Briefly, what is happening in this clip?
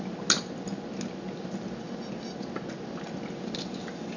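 Boiled blue crab shell being cracked and picked apart by hand, with some chewing.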